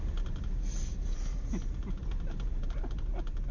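In-cabin sound of a Jeep Wrangler Rubicon driving slowly over a rough dirt track: a steady low rumble from the drivetrain and tyres, with frequent short clicks and knocks as the vehicle rattles over the bumps.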